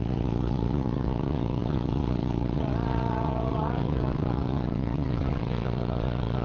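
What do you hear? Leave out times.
Boat engine running steadily, a loud constant drone, as a motorized outrigger boat tows a floating cottage over open water. Indistinct voices of people aboard can be heard under it.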